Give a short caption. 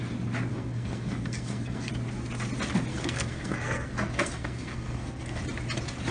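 Children taking plastic cups and paper notes out of a hanging pocket chart: light scattered clicks and rustles over a steady low hum.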